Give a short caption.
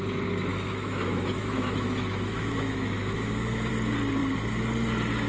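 Diesel engines of a Swaraj tractor and a JCB backhoe loader running close together, a steady low engine hum.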